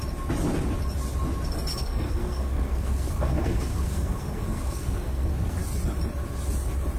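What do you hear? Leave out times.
Train running along the track, heard from the front of the train: a loud, steady rumble with a few short knocks.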